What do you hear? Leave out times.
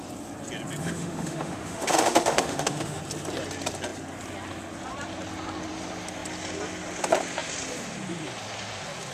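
Outboard boat motor running steadily in the background.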